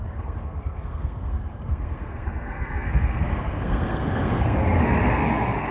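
A vehicle passing on the road alongside: a rush of tyre and engine noise that swells to its loudest about five seconds in and then starts to fade, over a low wind rumble on the microphone.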